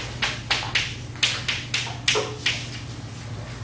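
Chalk tapping and scratching on a blackboard while a word is written, about a dozen sharp strokes in the first three seconds, over a steady low room hum.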